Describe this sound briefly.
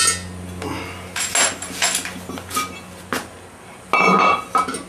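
A series of irregular metallic clanks and clinks, metal parts and tools knocking together, the louder ones ringing briefly.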